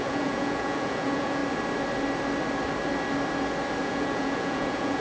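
Steady whirring hum of running machinery, with several steady tones held under it.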